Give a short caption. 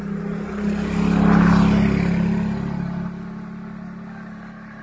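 A motor vehicle driving past close by.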